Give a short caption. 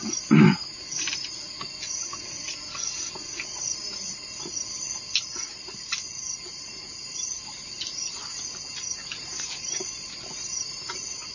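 A steady, high-pitched chorus of insects, pulsing evenly.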